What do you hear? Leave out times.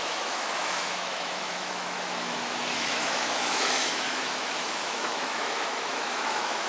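Water rushing over a weir.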